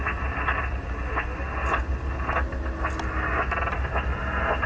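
Steady rushing wind and sea noise on the open deck of a moving patrol boat, harsh and crackling, with frequent short knocks of gusts on the microphone. A low engine drone runs underneath.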